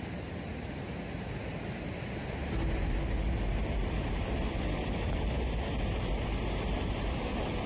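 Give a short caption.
Water pouring over a low dam spillway, a steady rushing noise.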